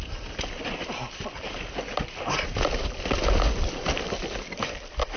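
Mountain bike rattling and skidding down a steep, sandy, rutted trail, with a run of irregular knocks. About three seconds in there is a heavy thump and scuffing as the bike and rider go down in the loose sand.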